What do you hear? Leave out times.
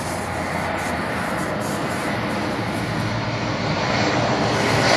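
Jet engines of a twin-engine airliner flying low overhead, a steady roar that grows louder as the plane approaches.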